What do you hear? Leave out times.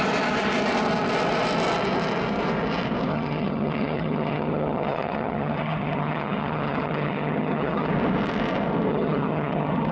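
Avro Vulcan XH558's four Rolls-Royce Olympus turbojets running loud in a low pass.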